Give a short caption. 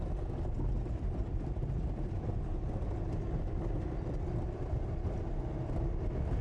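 Engine and road noise heard from inside a moving car on a rough road: a steady low rumble with a constant engine hum.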